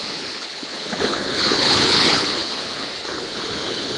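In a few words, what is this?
sea waves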